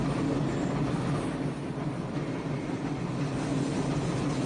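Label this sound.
train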